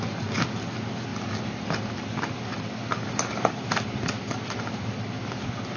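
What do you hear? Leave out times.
Wooden chopsticks clicking and tapping against a plastic bowl while turning a piece of fried tofu in sauce.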